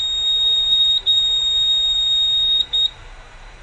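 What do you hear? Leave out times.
Fire alarm control panel's buzzer sounding one steady high-pitched tone, broken by a few brief dropouts, signalling a smoke detector alarm.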